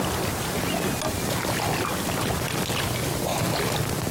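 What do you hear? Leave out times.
A hooked flathead (magochi) splashing at the surface beside an inflatable boat as it is brought in, over lapping water, with a string of short sharp splashes and ticks.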